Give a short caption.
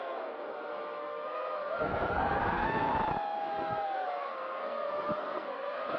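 FPV racing quadcopter's brushless motors and propellers whining, the pitch rising and falling as the throttle changes, heard from on board.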